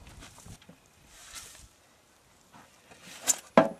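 Shovel working compost in a plastic wheelbarrow: a soft shovelful of compost being tipped out about one and a half seconds in, then two sharp knocks near the end as the shovel blade strikes in the barrow.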